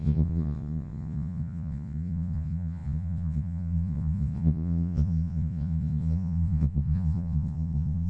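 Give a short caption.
Underwater sound picked up by a submerged phone: a muffled, continuous low rumble with scattered clicks and knocks and a steady low hum. It starts with a splash as the phone goes under.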